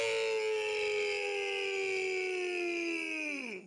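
A man's voice holding one long shouted call for nearly four seconds, its pitch sinking slowly and then falling away just before the end.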